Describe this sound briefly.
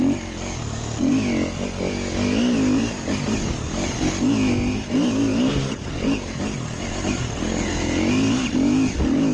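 Dirt bike engine under hard riding, its revs climbing and dropping over and over as the throttle is worked.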